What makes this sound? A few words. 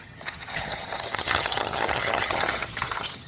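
liquid pouring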